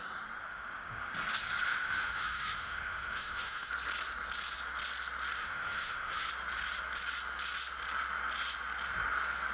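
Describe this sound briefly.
Surgical implant motor driving a 20:1 contra-angle handpiece and a pilot drill into the upper jaw bone.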